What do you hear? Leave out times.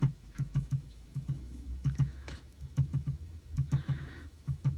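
Round foam ink dauber tapped repeatedly onto paper on a cutting mat, dabbing yellow ink onto the edges.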